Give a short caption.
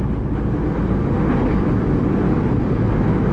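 Running sound inside a motor car of a JR East E231-series 0 electric train: the steady rumble of traction motors and wheels on rail.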